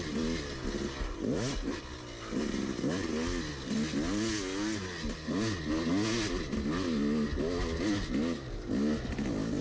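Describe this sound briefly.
Yamaha YZ250 two-stroke dirt bike engine revving up and down hard under constant throttle changes, heard close up from the bike itself.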